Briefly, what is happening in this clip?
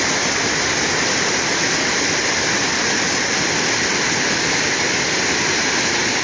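Waterfall and stream water rushing over rocks: a steady, even roar of white water that does not change.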